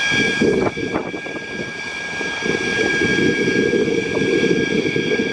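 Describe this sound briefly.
Dassault Rafale's twin turbofan jet engines running at taxi power: a steady, loud, high-pitched turbine whine made of several tones over a low rumble.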